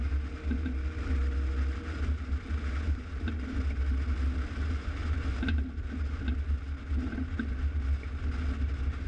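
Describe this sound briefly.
Alfa Romeo GTV6's V6 exhaust while driving: a steady low drone at cruising speed.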